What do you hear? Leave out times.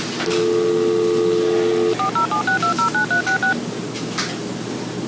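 Telephone handset.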